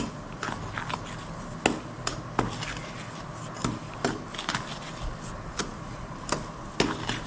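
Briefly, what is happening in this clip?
Wooden spatula stirring and folding flour into thick cookie dough in a glass bowl, with irregular knocks and scrapes of the spatula against the glass.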